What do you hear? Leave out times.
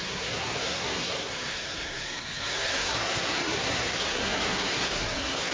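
Ocean surf washing over a rocky shore.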